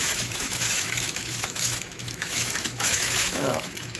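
Plastic poly mailer bag crinkling and rustling in the hands as it is handled, in irregular crackles.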